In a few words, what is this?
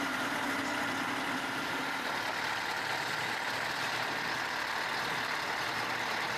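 truck engine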